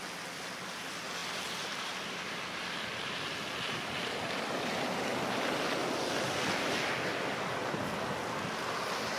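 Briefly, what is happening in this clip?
Traffic and a snowplowing wheel loader on a slushy street.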